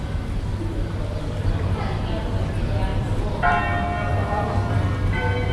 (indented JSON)
{
  "title": "Ermoúpoli, Grèce - Bells and rain",
  "date": "2012-04-18 16:00:00",
  "latitude": "37.44",
  "longitude": "24.94",
  "altitude": "27",
  "timezone": "Europe/Athens"
}